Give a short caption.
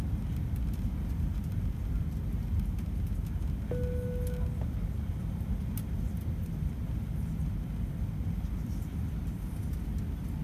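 Steady low rumble of engine and airflow noise heard inside the cabin of an Airbus A320-232 with IAE V2500 engines, descending on approach.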